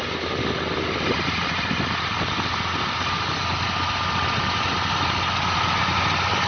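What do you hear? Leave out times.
Heavy diesel engines of a Massey Ferguson 6485 tractor and a DAF XF semi-truck running hard together, with a steady low drone, as the tractor tows the truck out of deep mud.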